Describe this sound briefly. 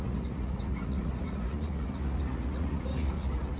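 Intercity bus driving, heard from the driver's cab: a steady low engine rumble with road noise.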